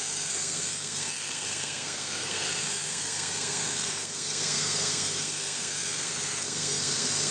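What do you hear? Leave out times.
Cobbler's finishing machine.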